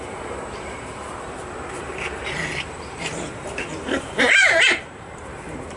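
Puppies yelping while they play-fight: two quick, loud, high-pitched yelps about four and a half seconds in, with fainter yips a couple of seconds before.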